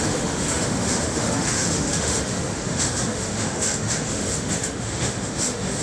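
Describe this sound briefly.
Freight train of covered boxcars rolling past: a continuous rumble of steel wheels on the rails, broken by irregular sharp clicks and clanks.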